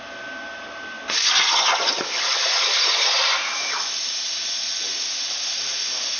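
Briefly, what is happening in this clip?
CNC plasma cutter torch cutting 16-gauge mild steel at 27 amps.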